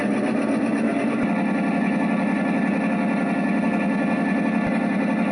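Model passenger train running along the layout track: a loud, steady mechanical rumble of wheels and motor.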